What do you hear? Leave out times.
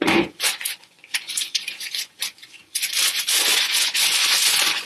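A small wrapped package being torn and crinkled open by hand.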